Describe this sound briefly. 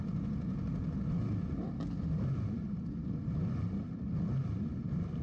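Sportbike engine idling steadily, with wind buffeting on the microphone.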